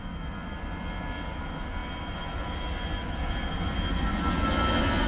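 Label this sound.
jet airliner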